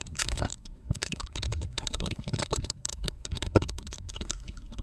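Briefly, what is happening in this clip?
Irregular scraping, scratching and small taps as a plastic welding iron is worked over a polypropylene gas tank, adding and smoothing plastic.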